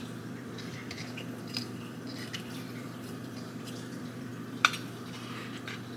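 A steady low hum, with light clicks and taps of a collagen powder canister being handled and opened. One sharper click comes about four and a half seconds in.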